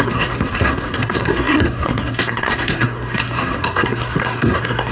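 Cardboard and paper packaging being handled: rustling, scraping and clicking as inserts and an inner box are pulled out of a shipping box, with two sharper knocks, one about two seconds in and one near the end.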